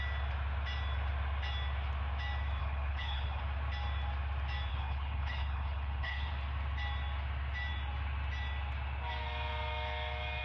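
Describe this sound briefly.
Model diesel locomotive sound from DCC sound decoders, with the Broadway Limited Rolling Thunder system adding a deep, steady engine rumble.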